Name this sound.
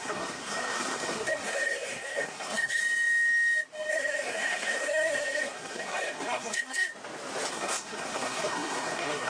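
tram whistle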